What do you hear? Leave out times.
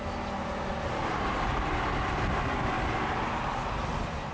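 Supercar engine accelerating hard.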